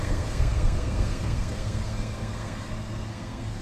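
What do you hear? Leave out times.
Claas Lexion 450 combine harvester running while harvesting, its engine and threshing machinery giving a steady hum and rush that slowly fades as it moves away.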